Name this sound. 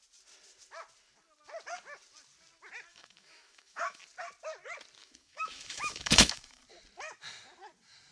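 gunshot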